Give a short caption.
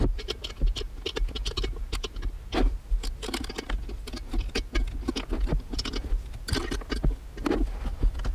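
Hand work on a diesel parking heater's metal top plate and fittings: irregular clicks, scrapes, rattles and knocks of a screwdriver and small metal hardware, with dull handling thumps.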